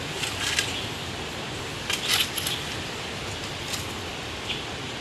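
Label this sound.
bamboo sticks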